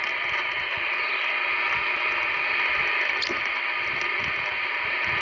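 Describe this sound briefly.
Steady static hiss from a CB radio's speaker.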